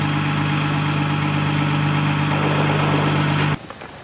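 A steady engine hum with a low, unchanging pitch, cutting off suddenly near the end.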